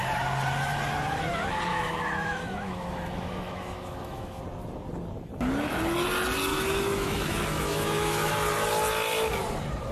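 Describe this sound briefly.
Drift cars sliding through a corner, engines revving hard with the pitch sweeping up and falling back again and again as the throttle is worked, over tyres screeching. The sound jumps abruptly a few times, as between separate runs.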